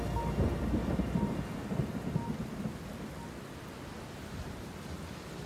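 Thunderstorm: steady heavy rain hiss under rolling thunder. The rumble is strongest in the first couple of seconds and eases off, leaving mostly rain.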